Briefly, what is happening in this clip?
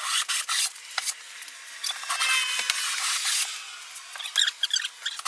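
Hand plane set to a coarse cut shaving the edge of a long mahogany plank.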